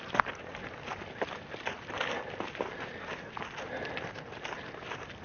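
Footsteps jogging over leaf litter and grass on a bush track, an irregular run of soft thuds and crunches.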